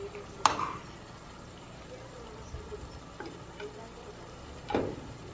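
Serving spoon clinking against the cookware three times while stewed chicken is dished onto a plate: once about a second in, then twice close together near the end.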